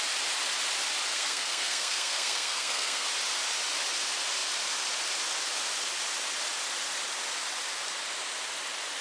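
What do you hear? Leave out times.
Water pouring over a weir below sluice gates: a loud, steady rush of falling water.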